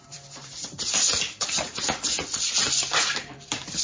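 A deck of oracle cards being shuffled by hand: a quick, uneven run of soft card clicks and flicks that starts about a second in.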